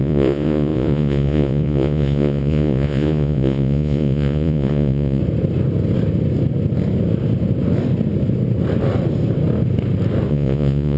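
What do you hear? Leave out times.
Several ATV engines idling together in a starting line, the pitch wavering up and down a little as throttles are blipped.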